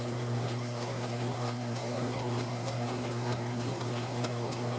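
Multi 1450 offset press running, feeding blank sheets from the feeder through to the delivery: a steady hum with an even, rapid clicking of the sheet-feed mechanism, a few clicks a second. It is a test run of the paper path with no printing.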